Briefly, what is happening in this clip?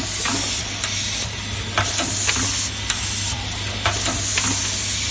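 Automatic cap feeding and labeling machine running: a steady low hum with a continuous hissing rattle of plastic caps, the sound of a vibratory bowl feeder, and frequent sharp mechanical clicks.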